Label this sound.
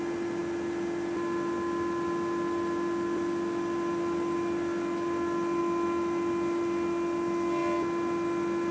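thickness planer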